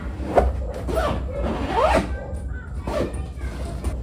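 Zipper on an IKEA Söderhamn sofa cushion cover being worked in several short, quick pulls, each a brief rising zip, with fabric handled between them.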